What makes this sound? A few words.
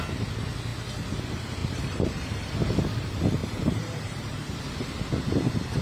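car engine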